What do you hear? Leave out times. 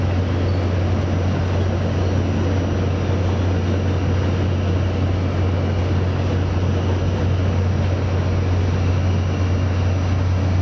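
R68 subway car running at speed, heard from inside the car: a steady rumble with a constant low hum underneath.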